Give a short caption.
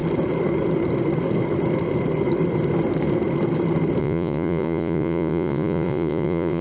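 Steady wind rumble and tyre-on-asphalt road noise picked up by an action camera on a bicycle riding at about 28 km/h.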